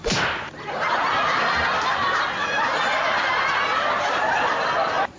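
A sharp smack, then a canned laugh track of a crowd laughing for about four seconds that cuts off abruptly near the end.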